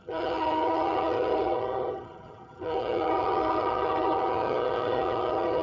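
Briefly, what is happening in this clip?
Diesel locomotive air horn sounding three blasts.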